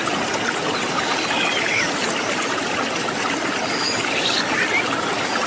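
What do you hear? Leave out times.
River water flowing over rocks: a steady rush with trickling and splashing, even in level throughout.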